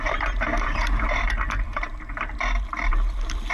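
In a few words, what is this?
wind noise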